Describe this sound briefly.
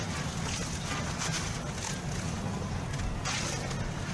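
Dry sand-cement chunks crumbling and crunching in bare hands, with crumbs and powder falling into a plastic tub, over a steady low rumble. Scattered sharp crackles come through.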